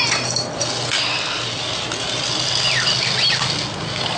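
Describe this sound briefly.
Shih Tzu giving high-pitched, yelping barks in short bursts that fall in pitch.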